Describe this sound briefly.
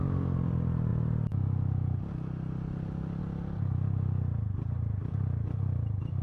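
Honda Titan 160's single-cylinder motorcycle engine under way.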